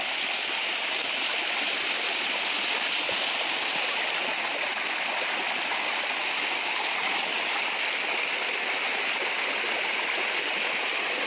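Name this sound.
stream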